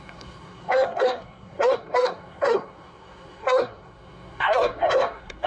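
Dogs barking in short bursts of one to three barks, about a dozen in all with short pauses between. A chocolate Labrador is barking at a rock, and a smaller dog barks back at it.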